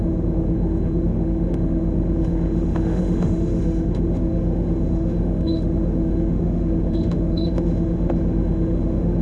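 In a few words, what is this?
scanner beep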